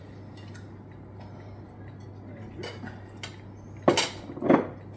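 Cutlery clinking against a bowl while eating: a few light taps, then two louder knocks about four seconds in, half a second apart.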